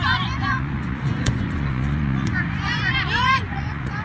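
Voices calling out across a soccer field, a short burst near the start and a louder, high-pitched one near the end, over a steady low rumble, with a single sharp knock about one and a half seconds in.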